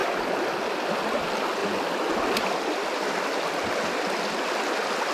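Shallow river riffle running fast over stones and weed: a steady rush of water, with one short click about two and a half seconds in.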